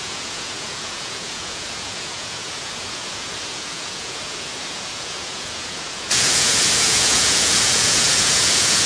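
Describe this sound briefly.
Rushing water of a torrent.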